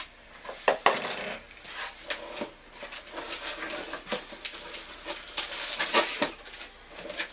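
Cardboard shipping box being opened by hand: irregular knocks, scrapes and rustles of the cardboard flaps and its packed contents.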